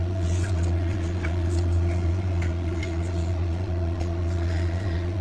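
A steady low electrical hum, with a few faint soft clicks of Pokémon trading cards being slid and shuffled in the hands.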